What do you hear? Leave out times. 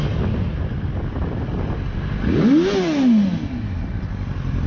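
Motorcycle engines running under the rider, rising and falling in pitch several times as they rev up and ease off.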